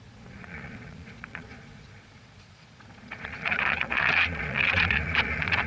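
Wind on the microphone: a faint rumble at first, then rough, gusty buffeting from about three and a half seconds in.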